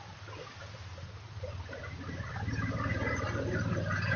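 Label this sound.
auto-rickshaw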